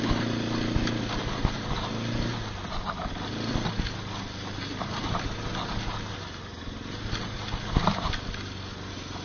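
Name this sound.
ATV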